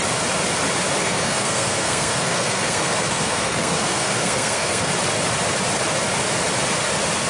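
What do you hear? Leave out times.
Small waterfall cascading over rock slabs into a pool.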